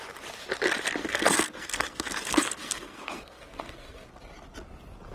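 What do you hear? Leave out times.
A cardboard box of 7.62 mm brass-cased rifle cartridges being handled and the cartridges tipped out, the rounds clinking and rattling against each other amid cardboard rustling.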